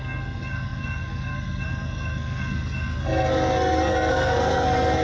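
Union Pacific freight locomotive's air horn sounding a chord, silent at first and then blowing again about three seconds in and held, over the steady low rumble of the approaching diesel train. A grade-crossing bell rings steadily throughout.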